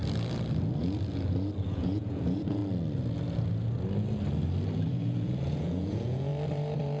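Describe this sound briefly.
Several six-cylinder demolition derby car engines revving up and dropping back again and again as the cars back up and ram one another, with a few short collision impacts.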